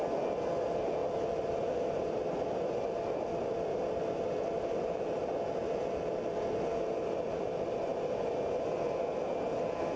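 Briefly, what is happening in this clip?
Multirotor drone's motors and propellers whirring steadily on its own onboard microphone, a loud hum with several held pitches.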